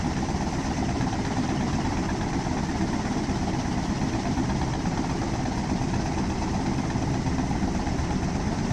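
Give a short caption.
Kaman K-MAX helicopter running steadily on the ground: the turboshaft engine and intermeshing rotors turning at a constant, loud level with no change in pitch.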